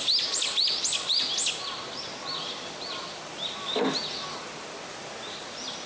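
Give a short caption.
A songbird calling.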